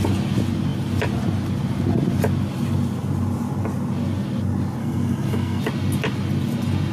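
A knife chopping garlic cloves on a round wooden cutting board: sharp knocks at irregular intervals. A steady low hum runs underneath.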